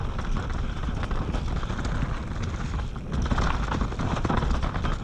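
Mountain bike descending a dirt trail at speed: tyres rolling over dirt and dry leaves, with frequent knocks and rattles from the bike over bumps and a steady rumble of wind on the microphone.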